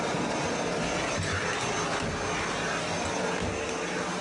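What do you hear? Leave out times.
Vacuum cleaner running steadily with its floor tool on carpet. A few sharp knocks stand out over the steady noise.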